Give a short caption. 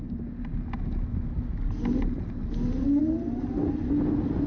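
Wind buffeting the microphone over the steady tyre and road noise of a Dualtron Thunder electric scooter riding on asphalt.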